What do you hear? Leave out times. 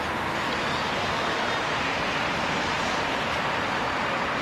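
Steady road traffic noise.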